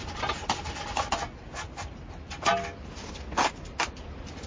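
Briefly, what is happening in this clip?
Hand ratchet clicking in runs of rapid, even ticks as nuts on a metal dolly's wheel-chock frame are tightened, with a few single metal clinks in between.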